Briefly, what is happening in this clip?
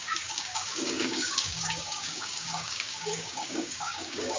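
Hot oil sizzling and crackling in a wok as the food is stir-fried until fragrant, with a spatula scraping and stirring against the pan.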